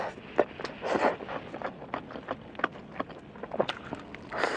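Close-miked crunching and chewing of crispy breaded fried chicken: irregular crackles and wet mouth clicks, with louder crunchy bites about a second in and near the end.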